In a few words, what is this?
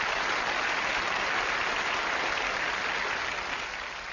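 audience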